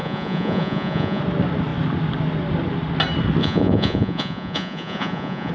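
Chapli kebabs frying in a large wok of bubbling oil over a steady low hum. A little past halfway, a quick run of about seven sharp metal clicks comes from a metal tool knocking against the pan.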